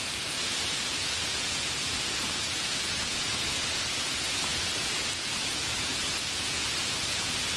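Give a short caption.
Hard rain falling in a steady, even hiss with no breaks or thunder.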